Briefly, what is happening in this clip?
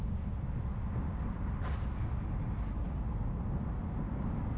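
Steady low rumble of a car driving along a road: engine, tyre and wind noise.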